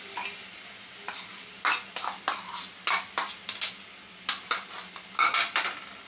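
Spatula stirring and scraping chopped tomatoes into onion masala in a non-stick kadai: a string of quick knocks and scrapes from about one and a half seconds in, the loudest just before the end.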